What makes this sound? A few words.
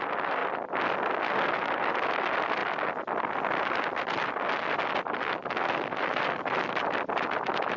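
wind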